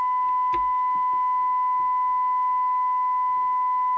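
Steady, pure test tone with a fainter overtone from a Midland 48 Plus Multi CB radio on receive. It is the signal generator's modulation tone, demodulated while the detector coil is being tuned. A faint click comes about three-quarters of a second in.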